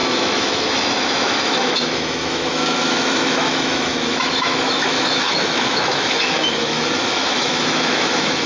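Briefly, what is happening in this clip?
Excavator diesel engines running, with scattered crashes.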